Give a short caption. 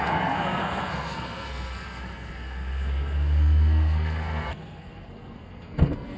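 Road traffic heard from inside a car.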